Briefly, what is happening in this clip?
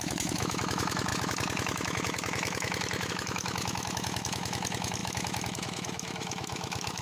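A 16 hp diesel engine starting after standing idle for two years: slow, separate beats quicken as it catches.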